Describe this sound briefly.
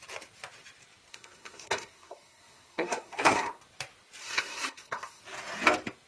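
Metal baking tins and a baking tray clattering and scraping against a cast-iron wood-fired oven as they are handled and pulled out, in irregular bursts of knocks and rubbing.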